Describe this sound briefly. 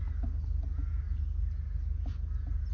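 Wild birds calling in woodland: a few short high falling chirps and a lower call, over a steady low rumble.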